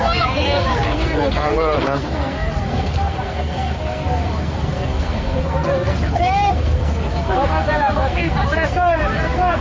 Soundscapes > Urban
Ambiente parque fotosy comida Lima Peru
At the park exit, you walk through a traffic jam. You come across several street vendors saying "3 soles for a photo," among others.
PARK, FOOD, field-recording, AMBIENTAL, soundscape, lima, PHOTOS, peru